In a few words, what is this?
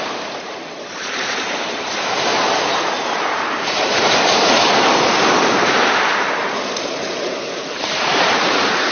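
sea waves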